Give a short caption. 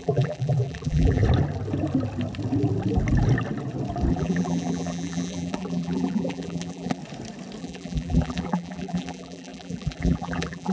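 Scuba diver's regulator breathing underwater.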